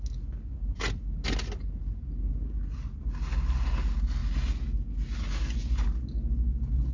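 Chewing of a chicken burger, with two sharp mouth clicks about a half and one and a half seconds in, over a steady low rumble. A stretch of hiss rises from about three seconds in to about five and a half seconds in.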